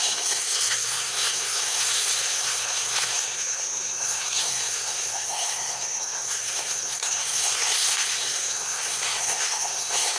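Steady high-pitched insect trill over a faint background hiss, with a few light clicks and rustles and one sharp click a little under seven and a half seconds in.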